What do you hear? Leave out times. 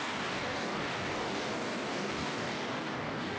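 Kalibr cruise missiles launching from a warship.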